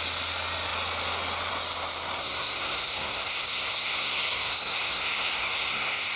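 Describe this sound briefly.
Soda-blasting nozzle spraying food-grade baking soda at 70 psi against copper sheet: a loud, steady hiss of compressed air and media, stripping a colour-enhanced patina off the metal.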